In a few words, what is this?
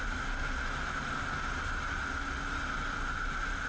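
car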